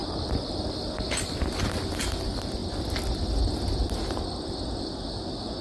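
A steady, high-pitched chorus of late-summer insects trilling, with scattered sharp clicks and taps over the first four and a half seconds.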